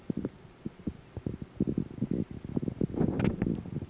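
Irregular soft knocks and clicks of handling, dull and low at first, with a cluster of sharper clicks about three and a half seconds in.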